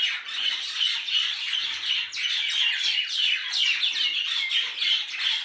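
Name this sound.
birds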